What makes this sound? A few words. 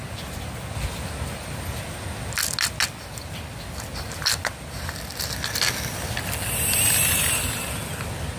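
marble run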